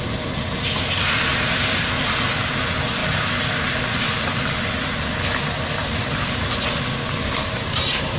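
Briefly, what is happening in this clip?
Flaky flatbread and beaten egg frying on a steel flat-top griddle, sizzling over a steady low hum, with sharp clicks and scrapes of a metal spatula and tongs against the griddle a few times.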